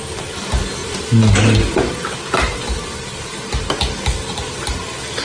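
Light, irregular clicks and knocks of kitchen utensils and dishes being handled, with a brief voice sound about a second in.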